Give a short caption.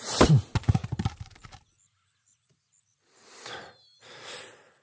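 A man breathing heavily.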